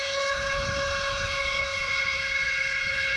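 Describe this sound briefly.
Handheld rotary tool running at a steady high-pitched whine.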